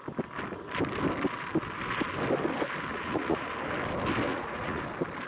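Wind buffeting the microphone hard over the sound of an approaching steam locomotive.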